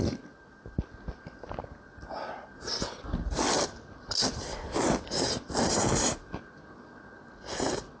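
A person sipping noodle-soup broth straight from the bowl, then slurping noodles in a series of short, sharp sucks, with quiet chewing between.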